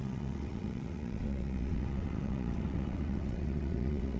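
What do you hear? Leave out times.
Motor vehicle engine and road noise rumbling steadily, with three horn honks.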